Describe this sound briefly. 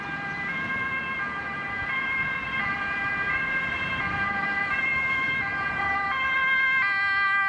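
Dutch ambulance's two-tone siren alternating between a high and a low pitch, growing louder as it approaches.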